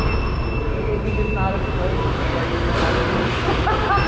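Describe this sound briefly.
Ambient din of a large indoor public hall.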